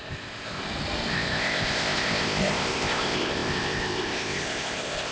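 A motor vehicle passing: a steady rushing noise with a faint hum that swells to its loudest about halfway through and then eases off.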